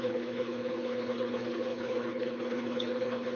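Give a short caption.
Drill press motor running steadily with an even hum, while a 1/8 inch bit drills into a small piece of wood stock.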